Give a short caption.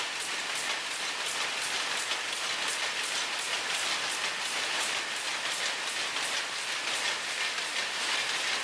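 Narrow vintage selvedge shuttle loom running at full speed and weaving denim.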